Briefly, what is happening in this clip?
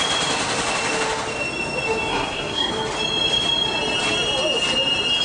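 Norfolk & Western Class J 611 steam locomotive and tender rolling along, heard from the cab.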